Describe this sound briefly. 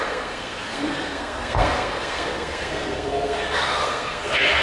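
Scattered thuds on a gym's rubber floor, about seven of them at irregular intervals, over a background of indistinct voices in a large room.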